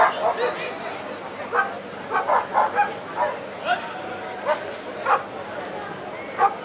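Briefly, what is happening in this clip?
A dog barking repeatedly in runs of short barks.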